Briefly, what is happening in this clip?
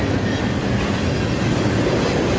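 Double-stack intermodal freight train's well cars rolling past close by: a loud, steady rumble of steel wheels on rail with clickety-clack over the rail joints.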